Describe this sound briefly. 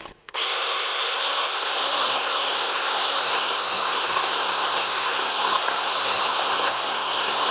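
Ryobi P5452 8-inch battery-powered mini chainsaw running and cutting through the trunk of a sapling about 3 inches thick.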